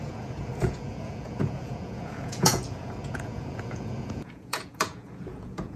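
Sharp plastic clicks and snaps as the third brake light housing of a 2010 Honda Pilot is pried out of its clips with a plastic trim tool, the loudest snap about two and a half seconds in and a quick run of clicks near the end. A steady low hum underneath stops about halfway through.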